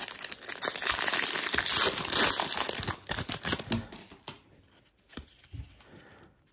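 Shiny foil wrapper of a 1991 Pro Set Platinum football card pack crinkling and tearing as it is ripped open. The crackle stops about four seconds in, leaving only faint ticks of cards being handled.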